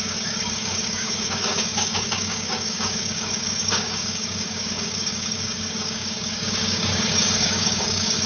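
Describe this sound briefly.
Diesel engine of a Hyundai crawler excavator running steadily as it works a pile of broken rock.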